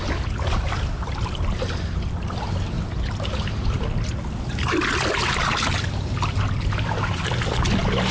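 Splashing and sloshing of shallow river water around a wader's boots and a released blue catfish, with louder splashes about halfway through and again shortly before the end, over a steady low rumble.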